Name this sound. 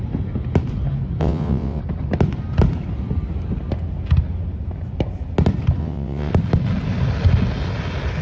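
fireworks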